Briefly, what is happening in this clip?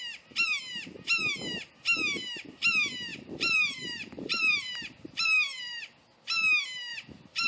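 A perched bird of prey calling over and over.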